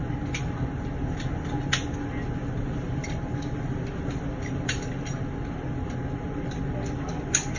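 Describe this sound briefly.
A steady low mechanical hum in a small cabin, with a few sharp clicks and knocks as seat belt buckles and dinette seat parts are handled.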